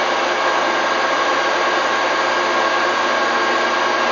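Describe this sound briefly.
Emco Super 11 CD metal lathe running, a steady whine from its motor and gears with several tones at once.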